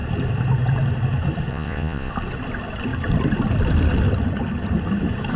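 Underwater water noise: a gurgling, crackling rush of scuba divers' exhaled bubbles, swelling and easing in irregular surges.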